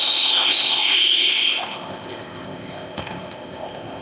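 A sports-hall buzzer tone, held steady and cutting off about one and a half seconds in, with a run of short squeaks over it; after it, the echoing noise of play on a hardwood court.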